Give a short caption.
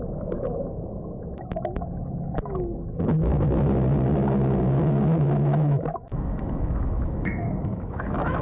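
A man burping underwater, heard through the water.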